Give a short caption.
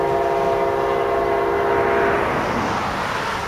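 Amtrak passenger train's diesel locomotive horn, a chord of several notes, sounded in long blasts as the train approaches.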